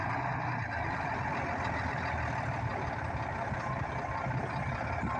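Heavy diesel dump truck engine running steadily under load, a deep rumble with a rough mechanical roar above it, as the loaded truck works through soft mud.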